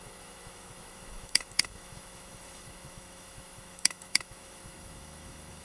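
Computer mouse double-clicked twice, two pairs of quick sharp clicks about two and a half seconds apart, over a steady low hum.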